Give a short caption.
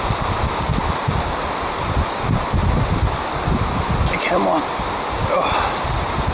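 Irregular low scuffs and rumbles as a climber moves his hands and body against a tree trunk and branches, mixed with wind on the microphone. Faint voices come in a few times.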